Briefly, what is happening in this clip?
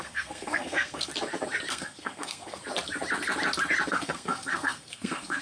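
Eating sounds.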